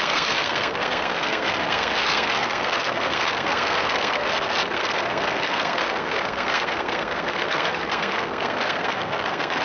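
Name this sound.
wind noise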